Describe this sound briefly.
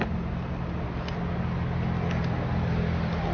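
GE Dash-9 diesel locomotive running out of sight, a steady low engine drone growing slightly louder.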